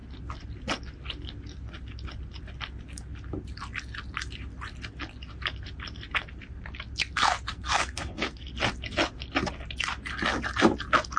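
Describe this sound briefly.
Close-miked eating of rice and curry by hand: steady chewing and wet mouth clicks.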